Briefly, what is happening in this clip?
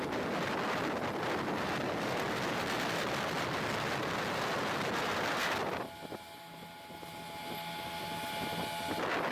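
Motorboat engines running at speed under heavy wind buffeting on the microphone, with water rushing along the hull.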